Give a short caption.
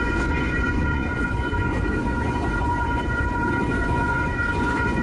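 Freight train of container wagons rolling past with a steady low rumble of wheels on rail. Over it runs a steady high ringing made of several tones, typical of the level-crossing warning bell sounding while the lights flash.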